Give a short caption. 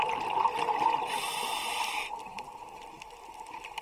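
A scuba diver breathing through the regulator, heard underwater: stretches of bubbling exhalation and short hissing inhalations come in a slow, repeating cycle over a steady underwater background.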